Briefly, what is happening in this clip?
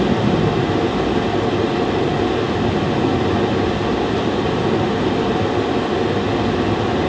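Steady room noise: an even hiss with a faint low hum and no distinct events.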